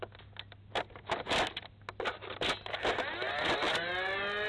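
Scattered knocks and clicks, then a motorized Nerf blaster's flywheels revving up: a whine that rises in pitch about three seconds in and then holds steady.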